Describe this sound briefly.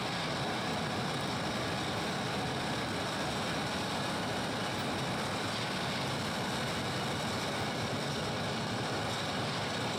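Spudnik potato conveyor and piler running steadily, a loud continuous mechanical clatter of motor-driven belts with potatoes rolling and tumbling along them.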